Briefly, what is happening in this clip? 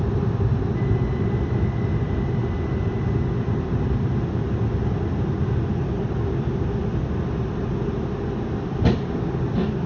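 Tempe streetcar running on its rails, heard from inside the car.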